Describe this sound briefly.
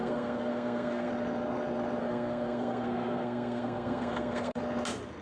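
Benchtop drill press motor running steadily while an eighth-inch bit drills mounting holes in a block of wood.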